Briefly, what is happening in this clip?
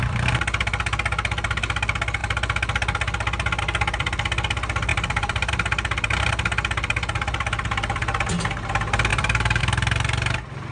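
Tractor engine running steadily.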